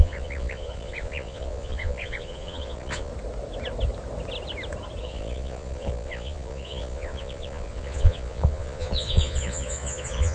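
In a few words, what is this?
duckling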